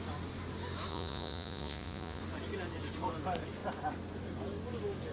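A steady, high-pitched chorus of insects, swelling a little about a second or two in, over faint background voices and a low steady hum.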